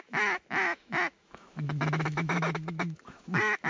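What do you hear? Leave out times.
Mallard duck call being blown.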